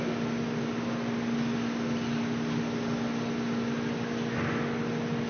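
Steady mechanical hum of kitchen equipment, with a constant low tone under a hiss, and a brief soft handling sound near the end.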